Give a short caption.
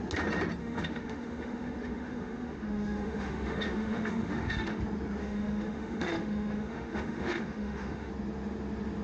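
Caterpillar tracked hydraulic excavator's diesel engine running steadily under digging load.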